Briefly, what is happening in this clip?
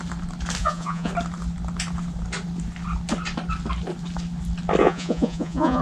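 Hens clucking and calling while pecking at scattered feed.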